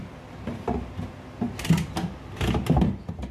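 A wire-mesh egg tray in a light frame being slid into an incubator cabinet and settled on its runners, giving a few knocks and scrapes, the loudest about one and a half to two and a half seconds in.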